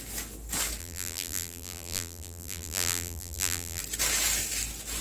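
Thin clear plastic bag crinkling in repeated bursts as hands work it open to get at a charging cable, busiest near the end.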